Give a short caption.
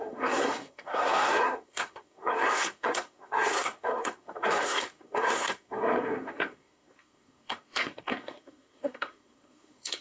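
Mini magnetic balls clicking sharply as they snap together, with stretches of rattling and scraping as balls rub and roll against each other.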